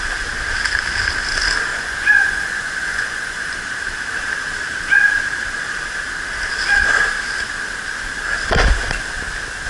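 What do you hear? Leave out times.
A sharp crack.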